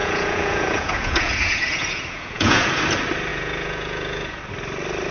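Go-kart engine running at speed, heard from onboard, its pitch dropping and rising with the throttle. About two seconds in there is a sudden loud hit or scrape as the kart spins round. The engine then runs lower before picking up again.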